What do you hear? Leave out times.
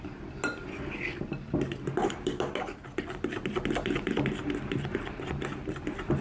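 Metal fork stirring thick cake batter in a glass mixing bowl, clinking and scraping against the glass as it scrapes the bottom and sides. Irregular taps throughout.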